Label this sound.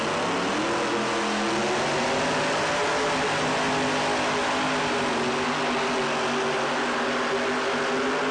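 truck engine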